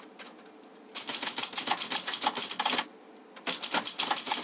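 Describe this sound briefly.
Clover 747TF Hangul portable typewriter being typed on fast: a rapid clatter of typebar strikes, broken by several short pauses.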